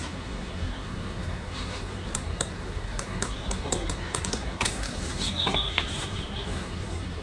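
Small plastic push-buttons on a 433 MHz key-fob remote clicking, pressed many times in quick, uneven succession while pairing it with a receiver module. A brief high chirp comes about five and a half seconds in, over a steady low hum.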